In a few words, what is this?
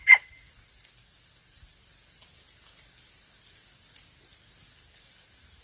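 rooster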